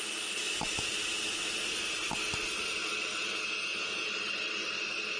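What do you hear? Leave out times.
Sawmill band saw running and ripping a thick wooden slab: a steady high whine over a hiss of cutting.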